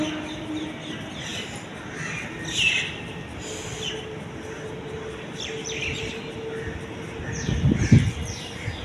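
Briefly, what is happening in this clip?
Small birds chirping over and over in the background, short quick calls.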